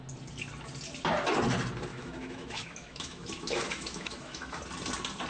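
Bathroom sink tap turned on about a second in, water running and splashing into the basin as a toothbrush is wetted under the stream, with the flow surging unevenly.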